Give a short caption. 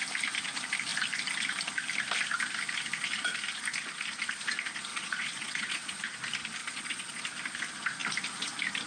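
Whole dorado fish deep-frying in hot oil in a pan: a steady dense sizzle full of small crackles and pops, with a few sharper clicks.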